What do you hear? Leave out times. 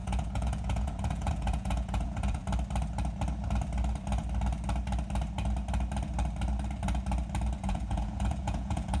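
Harley-Davidson Dyna's V-twin engine idling through a Bassani Road Rage II two-into-one exhaust, a steady, fast, lumpy beat.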